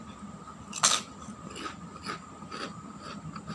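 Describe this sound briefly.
Crisp fried kerupuk crackers being bitten and chewed close to the microphone.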